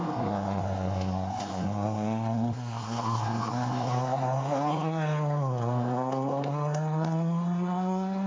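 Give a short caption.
Small hatchback rally cars running hard through a junction one after another, their engines revving up, dropping with throttle lifts and gear changes, and climbing again as they pull away.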